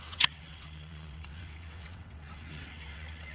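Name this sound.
bird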